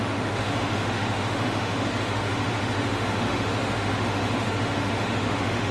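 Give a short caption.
Steady low machine hum under an even hiss, with no pulses or changes.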